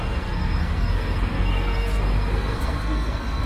seiji morimoto @ staalplaat berlin
seiji morimoto cleaned the storefront window (with contact micros) at staalplaat.